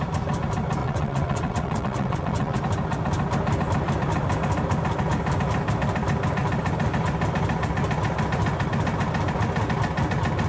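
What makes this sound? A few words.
tractor engine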